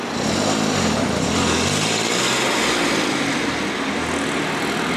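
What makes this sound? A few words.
traffic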